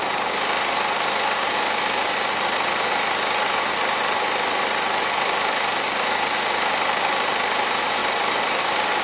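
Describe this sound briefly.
Film projector running: a steady motor whir with the hiss of the film going through, unchanging throughout.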